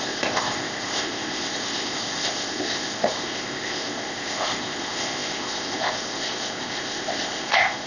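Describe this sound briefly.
Spatula stirring and scraping a thick coconut-and-sugar burfi mixture in a non-stick kadhai over the flame, with a low sizzle underneath.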